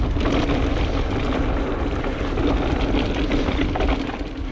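Mountain bike rolling along a dirt trail: tyre noise on the loose surface and the bike rattling over bumps, with a steady faint hum underneath and a low rumble of wind on the camera microphone.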